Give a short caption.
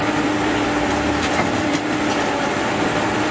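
Tracked excavator with a hydraulic scrap shear working scrap car metal.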